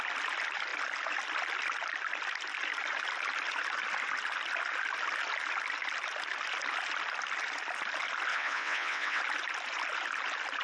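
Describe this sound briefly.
Spring water trickling steadily along a raised limestone-tufa channel, a fine, even splashing with tiny drips throughout.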